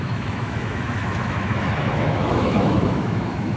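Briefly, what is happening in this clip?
Road traffic beside the canal: a vehicle passes close by.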